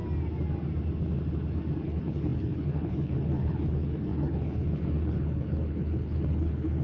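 Steady jet cabin noise of a Boeing 737 airliner in flight, heard from a window seat: a loud, even, deep rumble of engines and airflow that does not change.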